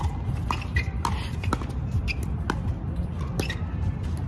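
Pickleball doubles rally: composite paddles hitting the hollow plastic ball in an irregular run of sharp pocks, one or two a second.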